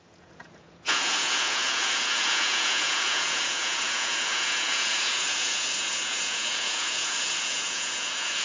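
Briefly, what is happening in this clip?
Air-fed spot sandblaster firing coarse walnut-shell grit at rust on a steel part.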